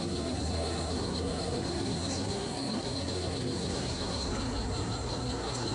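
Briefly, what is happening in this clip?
Tropical forest ambience: a steady, high-pitched insect trill.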